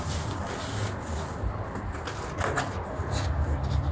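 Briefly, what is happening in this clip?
Crinkling of a thin plastic bag being handled.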